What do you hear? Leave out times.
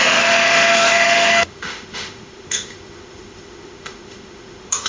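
Electric hand mixer beating eggs and mashed banana in a glass bowl.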